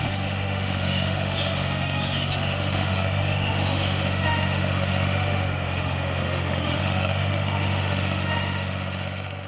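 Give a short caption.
Steady, low tractor-engine drone with even overtones, stepping slightly in pitch a few times.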